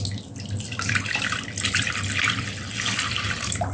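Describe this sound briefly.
Lukewarm milk pouring in a stream into a glass mixing bowl, splashing as it fills.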